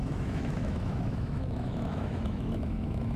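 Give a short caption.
Honda Varadero 125's small V-twin engine running at road speed, its pitch rising and falling gently with the throttle, under heavy wind rush on the microphone.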